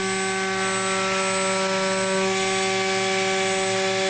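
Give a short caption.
DNM 5700L CNC mill's end mill roughing a metal fixture block: a steady, pitched cutting whine under the chip noise.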